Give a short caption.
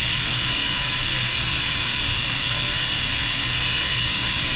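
Bell 430 helicopter's twin turboshaft engines and rotor running steadily, heard from outside on the airframe: a high, constant turbine whine over an even rush of air, with a lower steady hum beneath.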